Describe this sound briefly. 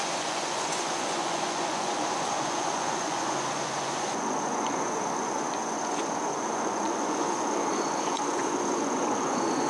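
Steady chorus of crickets: one unbroken high-pitched trill.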